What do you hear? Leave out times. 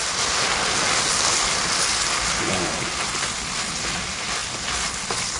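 Minced beef and onion sizzling in a frying pan as tomato sauce is poured in and stirred with a wooden spoon.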